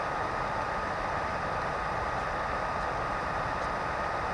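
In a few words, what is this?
microphone noise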